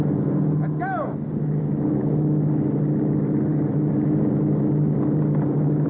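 Engine running with a steady, even drone. About half a second in, a brief pitched call rises and falls over it.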